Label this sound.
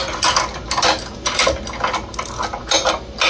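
ratchet wrench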